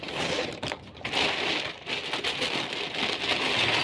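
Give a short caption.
Plastic packaging crinkling and rustling in irregular bursts as a bag is torn open and a safety harness is unpacked from its plastic wrapper.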